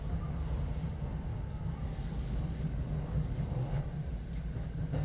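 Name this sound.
train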